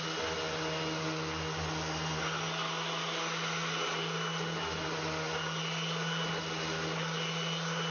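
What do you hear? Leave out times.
Makita cordless random orbit sander running steadily on a wooden board, a constant motor hum with the rasp of the sanding pad.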